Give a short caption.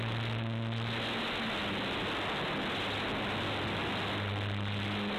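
RC model aeroplane's motor and propeller heard from a camera mounted on the plane, buried in loud wind rush over the microphone.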